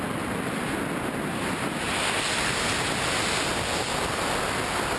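Steady wind rushing over the camera microphone during a tandem parachute descent, an even roar with no other sound standing out.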